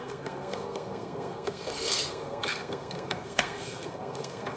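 Scattered light clicks and scrapes of a small screwdriver and fingers working the bottom-case screws of an aluminium MacBook Pro, with a brief rubbing hiss about two seconds in.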